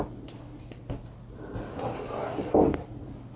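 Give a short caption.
Irregular light taps and clicks of small crafting handling: a pen-style pickup tool and the paper backing of foam adhesive dimensionals being worked on a card on a tabletop, with a faint steady hum underneath.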